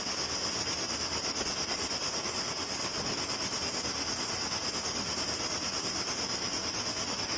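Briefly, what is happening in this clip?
Night chorus of crickets and tree frogs from a phone recording played back.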